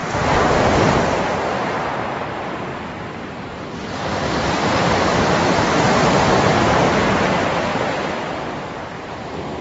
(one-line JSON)
{"title": "Ponso no Tao, Taiwan - Sound of the waves", "date": "2014-10-28 16:09:00", "description": "In the beach, Sound of the waves\nZoom H2n MS +XY", "latitude": "22.05", "longitude": "121.52", "altitude": "9", "timezone": "Asia/Taipei"}